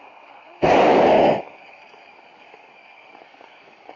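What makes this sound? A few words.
propane burner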